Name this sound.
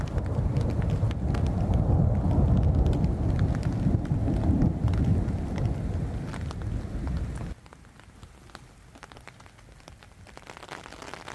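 thunderstorm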